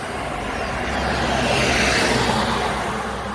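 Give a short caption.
A car driving past on the road.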